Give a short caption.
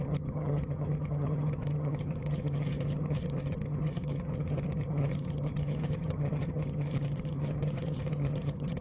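Loud, steady wind rush and low rumble on the microphone of a bike-mounted action camera, riding along a road.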